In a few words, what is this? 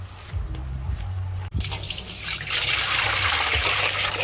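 pouring water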